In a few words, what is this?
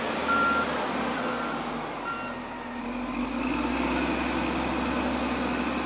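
wheel loader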